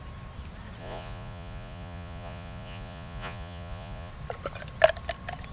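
A low steady rumble, with a few scattered clicks. About four and a half seconds in comes a quick cluster of sharp plastic clicks and crackles as a plastic-bottle fishing rig is handled.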